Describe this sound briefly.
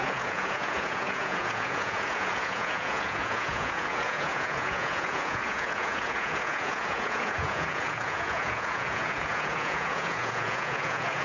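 Sustained applause from a large audience in a legislative chamber, steady and unbroken throughout.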